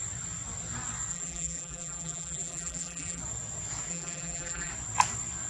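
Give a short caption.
Insects droning steadily in one high, unbroken tone.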